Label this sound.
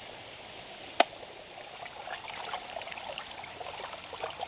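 river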